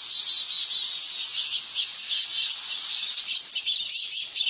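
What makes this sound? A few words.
bird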